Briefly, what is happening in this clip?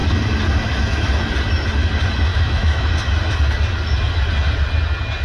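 Freight train of boxcars rolling past, a steady low rumble of steel wheels on the rails, with faint thin high tones above it.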